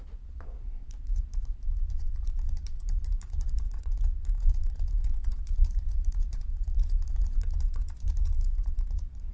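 Typing on a computer keyboard: a quick, faint run of light key clicks, picking up about half a second in, over a low steady hum.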